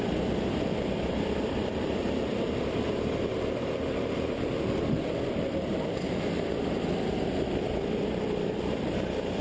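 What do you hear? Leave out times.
Go-kart engines running hard on a lap, the pitch rising and falling again and again as the kart accelerates out of corners and eases off into them.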